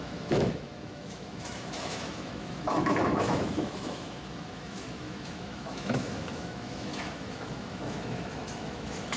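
Ten-pin bowling: the ball lands on the wooden lane with a sharp knock just after release, rolls, and crashes into the pins about two and a half seconds in. Smaller knocks and a second clatter follow later.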